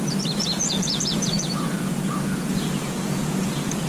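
A bird calling a quick run of about eight short, high chirps in the first half, over steady outdoor background noise and a low steady hum.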